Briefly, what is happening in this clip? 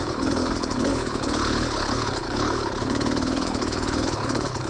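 Engine of an off-road vehicle running as it works over a rough, rooty and rutted trail, with clatter from the bumps.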